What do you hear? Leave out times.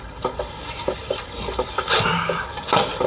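Cord being wrapped and pulled tight around wooden poles while a clove hitch is tied: a run of small rustles and scrapes of cord on bark.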